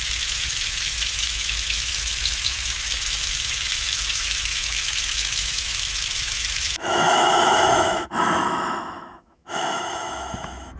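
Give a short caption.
Cut-up sound collage: a short tone stutters on and off in quick repeats.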